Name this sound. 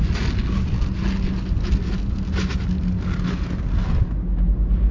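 kibble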